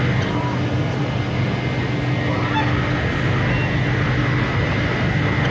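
Domestic geese honking now and then over a steady low hum.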